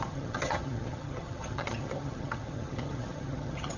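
About eight light clicks at a computer, unevenly spaced, over a steady low hum.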